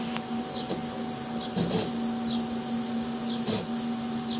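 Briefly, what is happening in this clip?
3D printer with a PAX 5-axis printhead.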